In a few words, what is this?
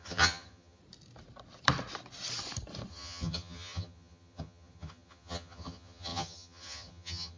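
scissors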